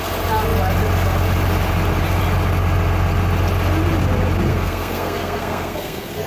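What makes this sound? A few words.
boat engine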